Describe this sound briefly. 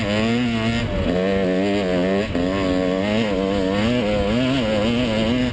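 Yamaha YZ125 two-stroke single-cylinder dirt bike engine revving hard under riding, its pitch rising and falling again and again with the throttle. Wind noise rushes over the helmet-mounted microphone.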